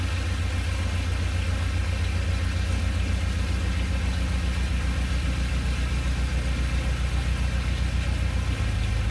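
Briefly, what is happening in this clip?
Narrowboat engine running slowly with an even beat, growing steadily louder as the boat draws closer.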